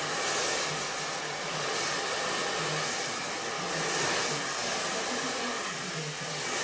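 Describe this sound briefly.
Salon basin hand shower spraying water over hair during a rinse.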